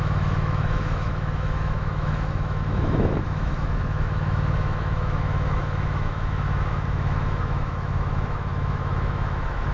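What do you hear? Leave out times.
Triumph Speed Twin's parallel-twin engine running under way, heard from the bike with road and wind noise.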